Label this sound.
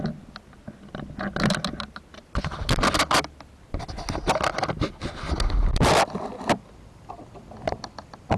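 camera handling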